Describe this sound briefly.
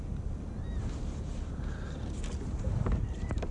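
Wind buffeting the microphone on an open kayak at sea, a steady low rumble.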